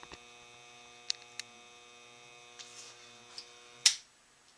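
Steady electric hum of a small lathe motor with a few light clicks, then a sharp click about four seconds in, after which the hum stops.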